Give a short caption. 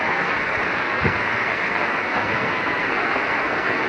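Steady rush of a river flowing over rocks.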